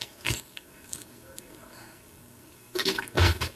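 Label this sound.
water bottle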